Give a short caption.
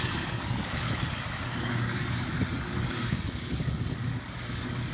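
Claas Jaguar forage harvester and the tractor hauling the forage wagon beside it, diesel engines and chopper running steadily, fading slowly as the machines move away across the field.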